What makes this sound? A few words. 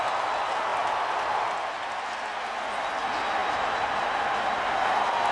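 crowd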